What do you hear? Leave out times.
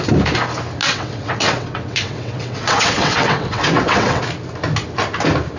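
Paper rustling with irregular small clicks and knocks as sheets are pulled off a corkboard, over a low steady hum.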